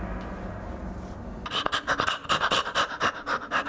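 Rapid, rhythmic panting that starts a little under two seconds in, about five quick breaths a second, and cuts off abruptly at the end.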